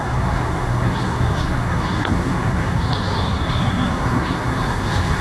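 A single sharp click of a golf club striking a golf ball about two seconds in, over a steady low outdoor background with faint bird chirps.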